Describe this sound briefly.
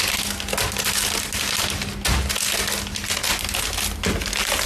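Plastic packaging crinkling and rustling in irregular bursts as bags of beef-meatball noodles are handled. Their seasoning sachets and vacuum-sealed noodle pouches are sorted out by hand.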